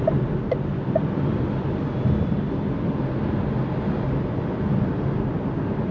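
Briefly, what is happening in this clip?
Tyre and road noise heard inside the cabin of a Seres 3 electric SUV driving on city streets: a steady rush with a low hum and no engine note.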